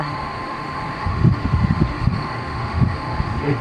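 Refrigeration vacuum pump running with a steady hum, evacuating an air-conditioning system after a leak to pull out the air that got in. A few dull knocks come through near the middle.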